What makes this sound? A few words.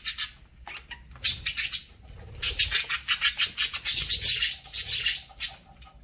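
budgerigar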